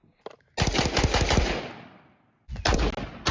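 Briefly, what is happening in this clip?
AR-15 rifle firing about fifteen shots in irregular strings.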